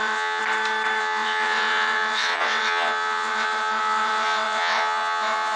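Stepper motors of a Lowrider 3 CNC machine whining in a steady multi-toned hum as the gantry travels along the table, with a few faint clicks. The tone stops about five and a half seconds in.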